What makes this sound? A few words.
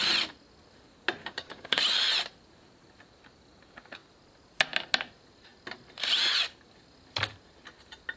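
power tool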